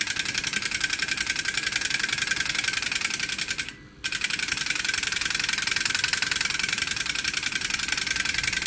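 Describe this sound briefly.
Electromechanical six-digit counter of a vintage aircraft fatigue consumption indicator clicking rapidly and steadily as it steps forward under a pulsed test signal.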